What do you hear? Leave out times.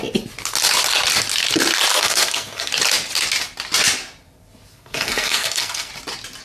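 A crinkly printed wrapper and tape are torn and peeled off a plastic mystery-ball capsule in several bursts of crackling.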